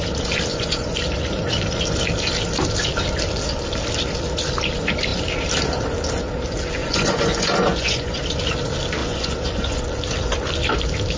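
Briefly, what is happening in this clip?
Tap water running into a sink over a wet tie-dyed shirt while hands rinse and work the fabric, with splashing and dripping: excess dye being washed out.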